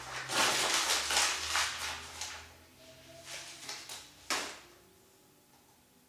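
A sheet of paper crumpled into a ball by hand: a dense crackling rustle for about two seconds, then a few shorter crinkles, the last one sharp.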